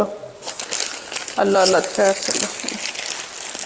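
Thin plastic bag crinkling as it is handled and folded. A few short spoken words at the start and again about two seconds in are louder than the crinkling.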